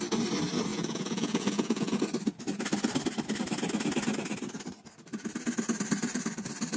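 Sandpaper rubbed back and forth by hand over a hardened patch of sand and super glue on a plastic bin, a steady scraping that pauses briefly twice.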